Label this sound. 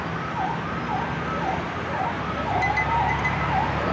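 siren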